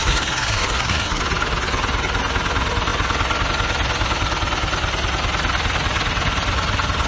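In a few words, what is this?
tractor engine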